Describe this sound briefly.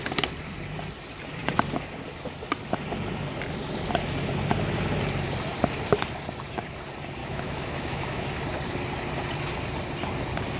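Toyota Land Cruiser 100's engine running at low revs as the truck crawls over rough ground, heard from inside the cabin, with frequent short knocks and rattles from the body and suspension over the rocks.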